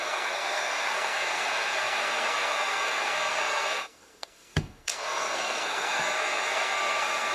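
Heat gun blowing steadily with a faint fan whine as it shrinks heat-shrink tubing over wire butt connectors. It is switched off about four seconds in, and a low knock and a click follow. It starts up again about a second later.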